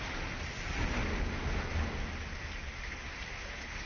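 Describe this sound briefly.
Heavy rain pouring down and splashing into standing water on flooded pavement: a steady, loud hiss.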